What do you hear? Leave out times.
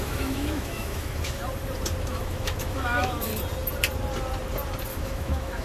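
Coach bus engine running with a steady low rumble, heard from inside the cabin as the bus pulls out and drives along the road.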